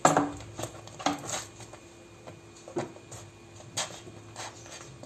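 Wooden spoon stirring thick béchamel in a stainless steel pot, knocking and scraping against the pot's side now and then in a few light, irregular knocks, over a faint steady hum.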